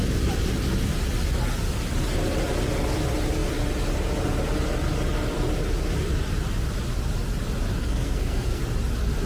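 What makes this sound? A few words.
machinery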